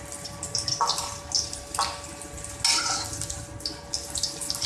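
Egg-coated koftas deep-frying in hot oil: steady sizzling with irregular crackles and pops, the sharpest pop nearly three seconds in. A faint steady hum runs underneath.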